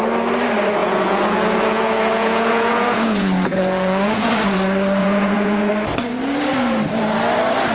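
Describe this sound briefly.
Ford RS200 Group B rally cars' turbocharged four-cylinder engines at full throttle on a gravel stage, the pitch climbing and dropping again and again through gear changes and lifts off the throttle.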